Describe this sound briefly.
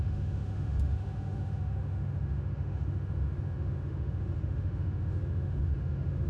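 Steady low rumble of a moving road vehicle heard from inside the cabin: engine and road noise while driving at speed.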